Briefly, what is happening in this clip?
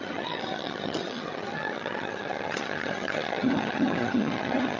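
Baseball stadium crowd ambience.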